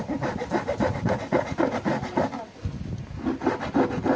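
A hand-held hacksaw blade sawing through the wall of a plastic water jug in quick back-and-forth strokes. The strokes pause briefly about three seconds in, then start again.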